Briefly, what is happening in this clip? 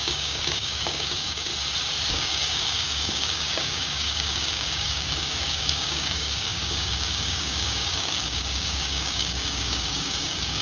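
Brinjal and crab pieces sizzling steadily in hot oil in an aluminium kadai while being stirred, with a steel spoon scraping and knocking on the pan now and then.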